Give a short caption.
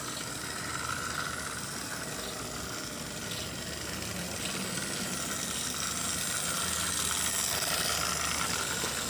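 Small electric motor and gears of an Eheim H0 model trolleybus with trailer whirring steadily as it runs its loop.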